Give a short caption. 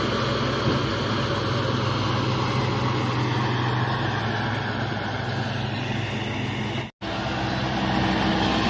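Deutz-Fahr 100 hp tractor's diesel engine running steadily while pulling a Maschio Extreme 266 HTI round baler at work.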